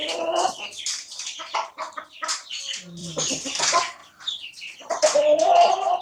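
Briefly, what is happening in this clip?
Chickens clucking, a few short pitched calls with some high chirps in between.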